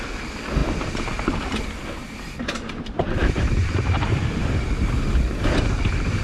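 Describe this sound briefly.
Downhill mountain bike riding fast down a dirt trail: wind rushing over the microphone, mixed with the noise of the tyres and bike over rough ground.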